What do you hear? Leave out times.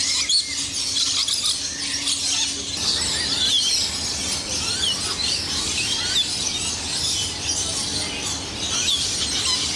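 A flock of lories chattering and screeching.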